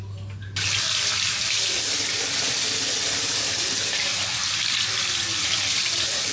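Water tap turned on about half a second in, water running into a sink, then shut off suddenly near the end.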